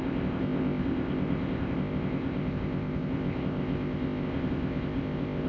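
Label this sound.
car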